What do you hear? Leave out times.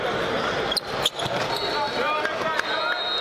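Live game sound in a basketball gym: a basketball being dribbled and bouncing on the hardwood court, with sharp knocks throughout, under continuous indistinct crowd and player voices that echo in the large hall. A few short high-pitched squeaks come through now and then.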